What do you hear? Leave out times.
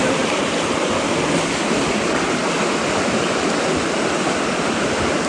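Steady rushing of creek water running over a shallow riffle.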